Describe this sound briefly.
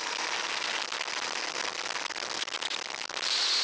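Rental go-kart engine running at racing speed, heard from the driver's seat, with rough, crackling wind noise over the microphone.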